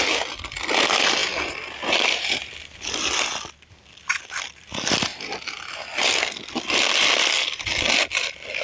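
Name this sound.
footsteps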